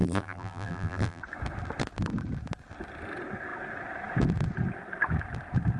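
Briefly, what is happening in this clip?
Wind and choppy water splashing against a camera held at the sea surface.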